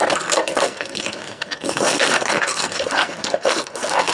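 Inflated latex modelling balloons being handled, twisted and tied off: a busy run of short rubbing creaks and clicks as a black balloon is wrapped into a wheel loop on a red balloon sculpture. A sharper click near the end is the loudest sound.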